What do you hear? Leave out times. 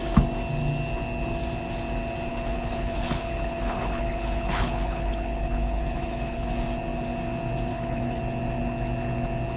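Submersible sump pump pumping out standing flood water: knocks and splashes as it is set down in the water.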